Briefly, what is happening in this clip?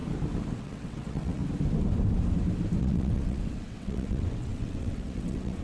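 Thunder rolling over steady rain.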